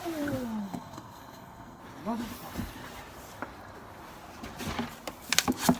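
A man's voice making a drawn-out, wordless sound that slides down in pitch for about a second, with a short vocal sound a couple of seconds later. A few sharp clicks from handling come near the end.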